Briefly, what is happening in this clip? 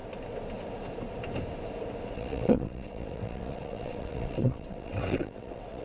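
Jeep Renegade Trailhawk crawling slowly over a muddy, rutted trail, heard from inside the cabin: a steady rumble of engine and tyres, broken by several knocks and thumps as the vehicle jolts over the ruts.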